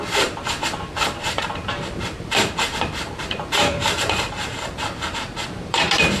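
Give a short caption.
Aluminium doubler tube on a mandrel being slid back and forth inside an aluminium leading-edge tube.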